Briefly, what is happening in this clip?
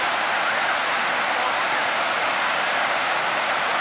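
Steady rushing of a broad river waterfall pouring over a rock ledge in full white water.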